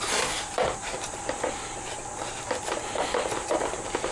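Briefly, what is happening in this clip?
Irregular small clicks, taps and rustles of fingers handling thin plastic zip ties and servo wires inside a foam model-plane fuselage, as the ties are fed around a flight-stabiliser gyro board.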